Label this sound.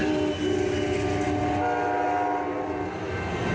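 train horn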